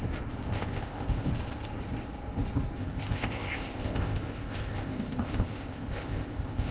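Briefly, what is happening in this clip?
Tram running along its track, heard from inside the car.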